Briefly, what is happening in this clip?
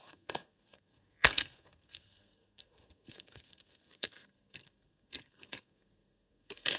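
Blu-ray and DVD cases being handled: irregular sharp plastic clicks and taps mixed with short rustles.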